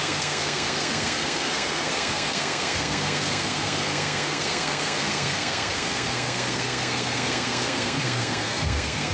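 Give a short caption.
Rain falling steadily.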